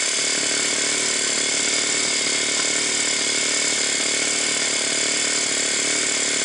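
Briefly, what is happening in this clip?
Gas-engine portable band sawmill running steadily at speed.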